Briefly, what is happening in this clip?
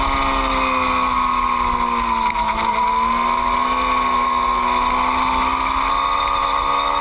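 2008 Yamaha R6's inline-four engine running hard on a race track, with wind rushing over the microphone. The engine pitch rises and falls as the bike accelerates and slows.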